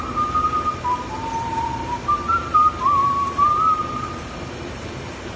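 A person whistling a short tune: a few held notes with slides between them, which stops about four and a half seconds in. A steady low hum from a kitchen exhaust hood lies underneath.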